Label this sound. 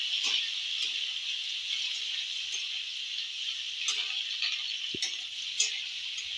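frying vegetables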